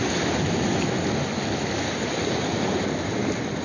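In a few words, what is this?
sea waves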